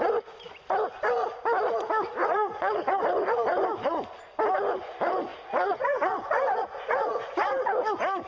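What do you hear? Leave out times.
A pack of English hounds baying and barking treed, many voices overlapping without a break except for a few brief lulls: the sign that the hounds have a bear up the tree.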